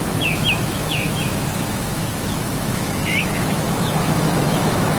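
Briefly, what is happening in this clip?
A bird chirping in short high calls.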